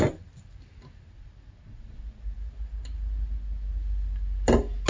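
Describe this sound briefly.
A few light clicks and knocks.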